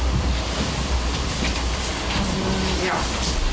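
Steady low rumble with faint handling noise from a handheld microphone as it changes hands between speakers.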